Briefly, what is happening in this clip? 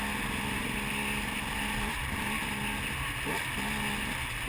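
Dirt bike engine running under the rider's throttle on a trail ride, its pitch rising and falling as it revs up and backs off. Several sharp knocks cut through.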